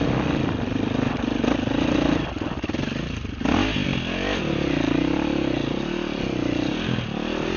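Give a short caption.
KTM off-road motorcycle engine revving up and down as the bike climbs a rocky trail, with stones clattering and the bike knocking over rocks.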